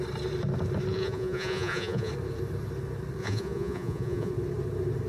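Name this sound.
kayak paddle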